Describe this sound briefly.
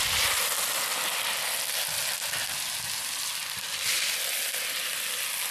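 Sauce and salmon sizzling in an electric wok, the sizzle slowly dying away with the heat switched off. A few short taps and scrapes of a nylon spatula against the wok and plate.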